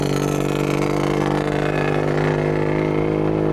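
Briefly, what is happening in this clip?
Motorcycle engine with a loud aftermarket exhaust, running at steady revs while riding, heard from the rider's own seat.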